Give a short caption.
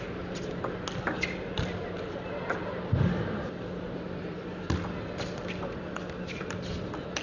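Table tennis ball clicking off rackets and table in a run of short, sharp ticks, over a steady background murmur of voices and a low hum in a large hall.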